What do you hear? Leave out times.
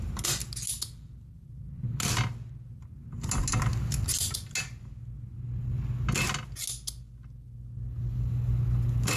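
Spring-loaded desoldering pump (solder sucker) snapping again and again as it is fired to pull solder off capacitor joints during a recap.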